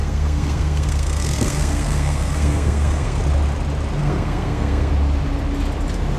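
World Cat 325CC catamaran's outboard engines running with a steady low drone, over the rush of water and wind.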